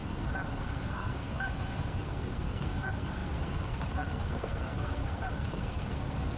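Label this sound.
goose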